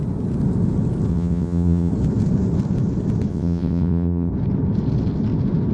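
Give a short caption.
Cabin noise of an Airbus A330 taxiing.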